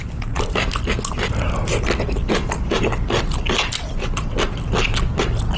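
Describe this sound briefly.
Close-miked eating sounds.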